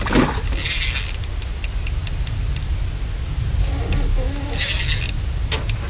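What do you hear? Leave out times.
Fishing reel ticking while a hooked smallmouth bass is played on light line, with three short hissing buzzes of line going out. A low steady rumble runs underneath.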